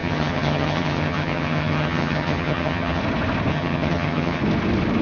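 Piper Cub's engine and propeller running, a loud, steady drone mixed with rushing air, heard from inside the cockpit.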